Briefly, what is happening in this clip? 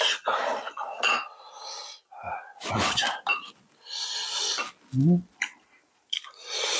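Close-up eating sounds: irregular chewing and slurping with sharp breaths through the nose and mouth, and a clink now and then.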